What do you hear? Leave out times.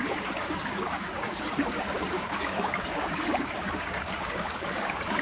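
Shallow, clear freshwater stream rushing over a pebbly bed: a steady wash of moving water.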